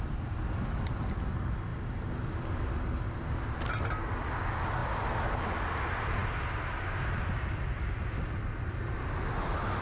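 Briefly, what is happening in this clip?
City street traffic noise heard from a moving bicycle: a steady low rumble of road and wind noise.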